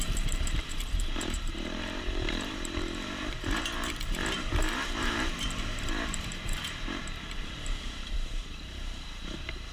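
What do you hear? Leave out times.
250 SX two-stroke dirt bike racing on a motocross track, its engine revving up and dropping back again and again, with occasional knocks and clatter.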